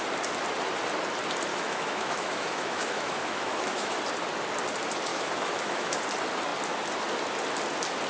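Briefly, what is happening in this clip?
Steady rain falling, an even hiss of rain with many small, sharp ticks of single drops landing close by.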